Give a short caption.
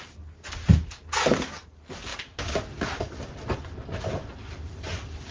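Household handling noises.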